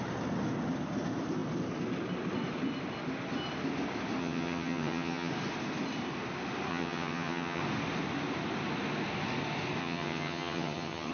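Indian Railways WAP-7 electric locomotive moving slowly past at close range: a steady, loud running noise of the locomotive and its wheels on the rails, with some clickety-clack.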